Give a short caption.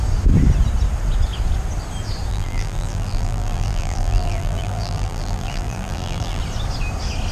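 Pond-bank ambience: many short bird chirps over low wind rumble on the microphone.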